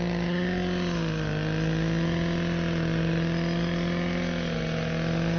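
Gas-powered brush cutter engine running steadily at high speed, its pitch dipping briefly about one and a half seconds in.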